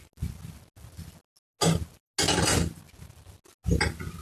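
Allen key working a tight bolt on a BMX stem: short bursts of metal scraping and clicking, then a creaking squeak near the end as the stuck bolt turns.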